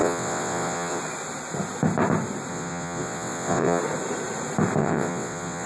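Distant aerial firework shells bursting: a series of sharp booms, about eight in all, some coming in quick pairs and threes, over a steady background hiss.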